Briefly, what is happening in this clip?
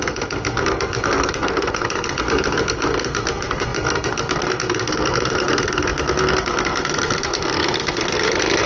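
Quad's engine running through its aftermarket FMF exhaust.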